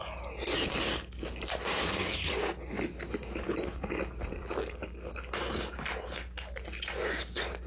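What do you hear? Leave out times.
Close-miked chewing and biting of spicy tteokbokki (rice cakes and fish cake in sauce), with a steady run of small mouth clicks.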